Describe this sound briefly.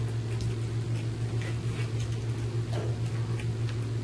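Steady low hum of equipment in a small room, with scattered light clicks and rustles from gloved hands handling a rubber toe tourniquet.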